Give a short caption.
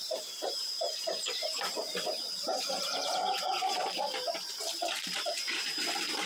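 Domestic chickens clucking.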